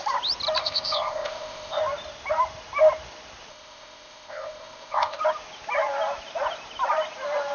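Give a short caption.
Distant hare hounds baying in quick, overlapping yelps as they work the scent trail the hare left, with a few short lulls.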